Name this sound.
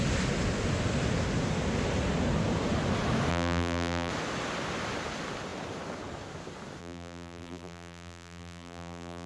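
ocean waves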